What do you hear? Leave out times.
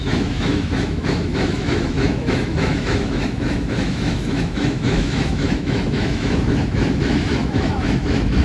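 Two narrow-gauge Durango & Silverton steam locomotives, running double-headed, working a passenger train.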